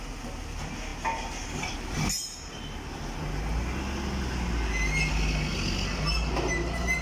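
Truck-mounted crane's engine running under load with a steady low drone that comes up about three seconds in. Short high squeals come through a couple of times near the end.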